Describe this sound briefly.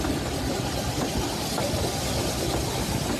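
Narrow-gauge light-railway train running along the line, heard from a carriage window: a steady rumble of wheels on track, with frequent clicks and knocks from the rail joints.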